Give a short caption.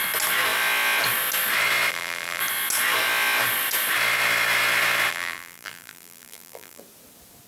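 Electric hydraulic pump running the Snap-on LTQ low-profile hydraulic torque wrench as it is cycled from the remote pendant.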